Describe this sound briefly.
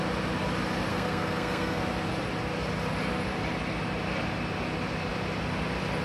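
Hitachi Zaxis 350 high-reach demolition excavator's diesel engine running steadily under hydraulic load.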